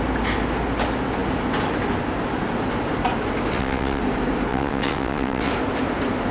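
Marker pen writing on a whiteboard: short, scratchy strokes every half second or so. Under them runs a loud, steady drone of room noise with a constant hum.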